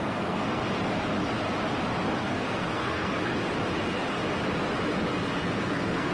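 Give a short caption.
F-35B Lightning II's jet engine and lift fan running loud and steady as the fighter hovers in for a vertical landing.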